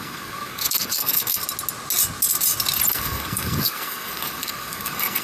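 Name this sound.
geese; camp stove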